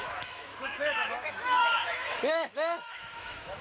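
Male football spectators shouting and calling out, loudest about two and a half seconds in, over a steady low rumble.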